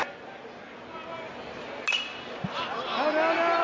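A single sharp metallic ping about halfway through: a metal baseball bat hitting a pitched ball, sending a foul fly ball toward the first-base dugout. Faint crowd voices rise after it.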